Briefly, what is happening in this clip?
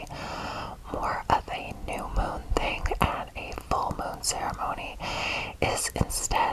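A woman's inaudible ASMR whisper, breathy and unintelligible, spoken right up against a microphone, with many small sharp clicks scattered through it.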